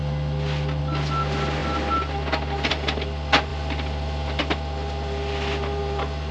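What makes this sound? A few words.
excavator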